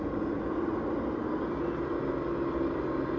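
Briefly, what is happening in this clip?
Electric motor and gearbox of a Traxxas TRX-4 Defender RC crawler whining steadily as it crawls up a cobblestone slope.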